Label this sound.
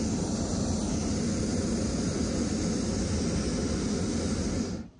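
balloon burner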